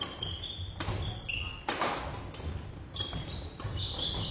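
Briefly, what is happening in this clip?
Badminton rally in a gym hall: rackets strike the shuttlecock several times, each sharp hit echoing. Between the hits, sports shoes squeak briefly on the wooden floor and footsteps thud.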